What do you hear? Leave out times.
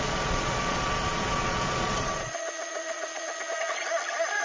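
FDM 3D printer printing, its stepper motors whining in shifting tones as the print head moves.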